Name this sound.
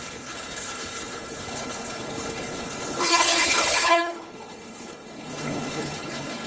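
train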